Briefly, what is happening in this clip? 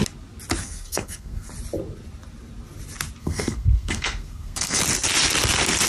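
Packaging being torn open and handled: a bubble-lined plastic mailer and a cardboard box, with plastic crinkling and rustling.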